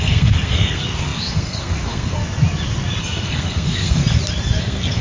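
Small birds chirping and twittering in many short rising and falling calls, over a low rumble of wind on the microphone.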